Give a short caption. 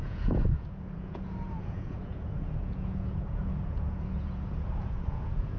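Steady low outdoor rumble.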